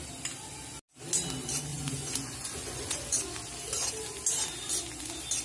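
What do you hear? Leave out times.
Chopped garlic and green chillies sizzling in hot oil in a kadai, with a metal spoon scraping and clinking against the pan as they are stirred.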